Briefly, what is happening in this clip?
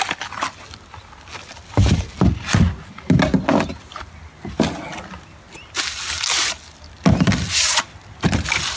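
Bubble wrap and plastic packing rustling and crinkling as they are pulled off a new bike's saddle and seatpost, with several knocks and thumps as parts are handled.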